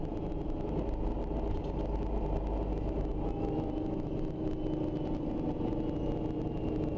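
Mercedes-Benz O 405 N2 city bus running, heard from inside the passenger cabin: a steady engine and drive rumble with a faint high whine above it.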